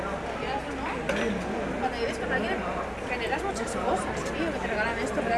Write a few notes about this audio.
arcelona, Passeig del Born at 20.10.2009